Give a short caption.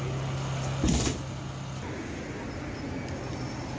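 Busy town-centre street ambience: a general hubbub of traffic and people.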